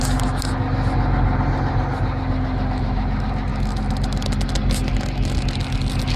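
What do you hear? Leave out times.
An engine idling steadily at an even speed.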